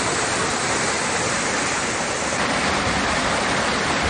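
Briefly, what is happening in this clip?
Steady rushing of a waterfall splashing onto rocks.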